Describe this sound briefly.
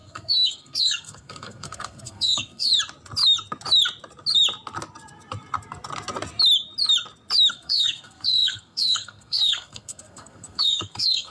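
Red junglefowl chick peeping in distress, the call of a lost chick calling for its mother. The peeps are loud, high and falling, coming in quick runs of three to six with short pauses between runs.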